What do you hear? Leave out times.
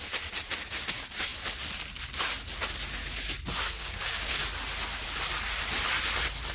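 Plastic bag and disposable plastic gloves crinkling and rustling as hands press and spread cooked rice on a wooden board, with scattered sharp clicks and taps.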